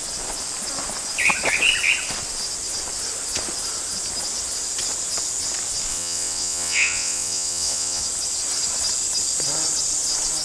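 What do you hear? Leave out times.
A steady, high-pitched insect chorus.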